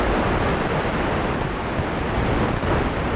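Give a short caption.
Loud, steady rush of wind and electric motor noise from the small foam flying wing's onboard FPV camera microphone in flight.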